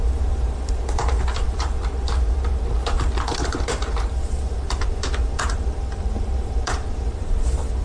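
Typing on a computer keyboard: irregular keystrokes, some in quick runs, over a steady low hum.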